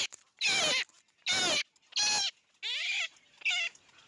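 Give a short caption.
Black-crowned night heron calling at the nest.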